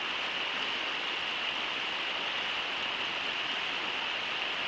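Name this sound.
river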